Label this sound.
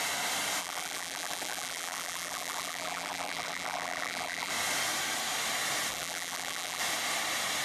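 hair dryer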